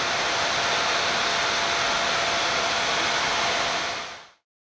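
Steady rushing hiss of air and machinery noise on a Boeing 787-9 flight deck in flight, with a faint steady tone under it. It fades out quickly to silence about four and a half seconds in.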